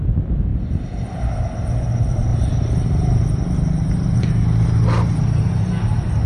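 Steady high-pitched chirping of crickets or other insects, over a low rumble.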